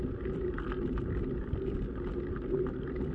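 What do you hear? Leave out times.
Bicycle riding slowly uphill on asphalt, heard through a bike-mounted camera: a steady rumble of tyre and road noise with a low hum.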